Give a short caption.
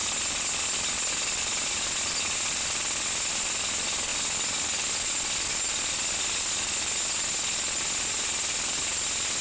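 Pneumatic jackhammer hammering continuously into rock and hard ground, starting almost at once and running without a break. A steady high-pitched whine runs through it.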